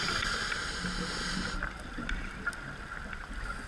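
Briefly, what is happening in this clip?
Scuba diver breathing through a regulator underwater.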